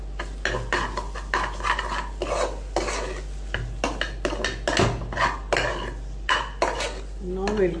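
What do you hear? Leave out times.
A metal spoon stirring and scraping thick, cooked broken-wheat kichadi in a pressure-cooker pot, with irregular clinks and scrapes of the spoon against the pot's side and bottom.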